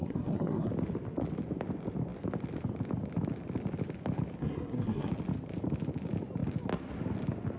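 Many distant fireworks and firecrackers going off at once, a dense, continuous crackle of pops and booms, with one sharper bang about six and a half seconds in.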